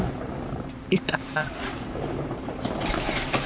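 A person's quiet, breathy laughter: a few short bursts between a half and one and a half seconds in, in a pause in the talk.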